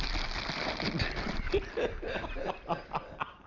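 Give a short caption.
Men laughing and snickering in short breathy bursts.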